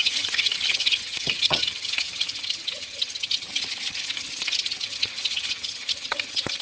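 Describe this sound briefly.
Chopped onion and garlic hitting hot oil in a wok and sizzling, with many crackling spits.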